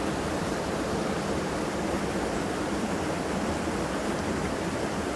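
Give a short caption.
Mountain headwater stream rushing over rocks: a steady, even rush of water.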